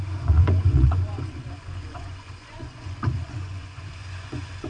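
Wind buffeting the microphone aboard a sailboat under sail, a heavy uneven rumble loudest in the first second, with water against the hull and a few short sharp slaps.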